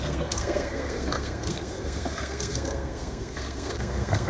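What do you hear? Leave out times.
Cubes of food slid off a wooden cutting board into a pan of simmering broth.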